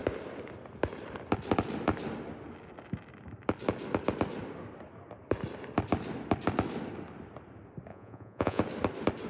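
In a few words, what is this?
fireworks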